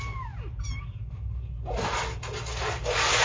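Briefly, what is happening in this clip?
Young kittens mewing: many short, high-pitched mews that rise and fall in pitch, some overlapping.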